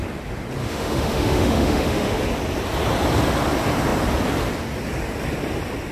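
Sea waves washing onto the beach, swelling twice and easing off, with wind in the background.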